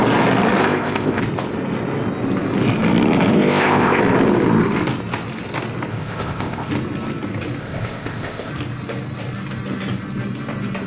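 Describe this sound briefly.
Battery-powered toy trucks and a toy train running along wooden railway track: a steady motor whir with the rattle of wheels on wood.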